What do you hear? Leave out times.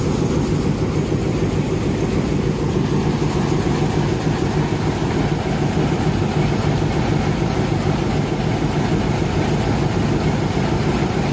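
Class M4 Alco-design diesel locomotive idling: a steady, even engine drone heard close to the engine hood. The old engine is running smoothly.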